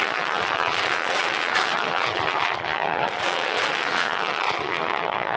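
Truck-mounted multiple rocket launcher firing a salvo: a continuous rushing roar of rockets leaving the tubes in quick succession. The hiss dulls somewhat near the end.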